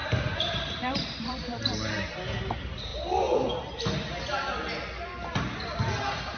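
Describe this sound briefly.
A basketball bouncing on a hardwood gym floor as it is dribbled during play, with players' voices, all echoing in a large gym.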